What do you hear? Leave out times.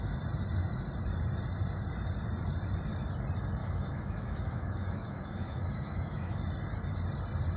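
Steady low rumble of a car driving, road and engine noise heard from inside the cabin.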